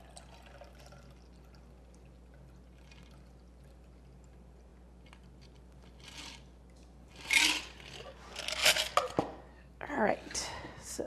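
A shaken cocktail being poured from a metal cocktail shaker into a martini glass, the cup held on as a strainer. The pour is a faint trickle at first. From about seven seconds in come several loud, noisy bursts from the shaker as it is tipped up for the last drops.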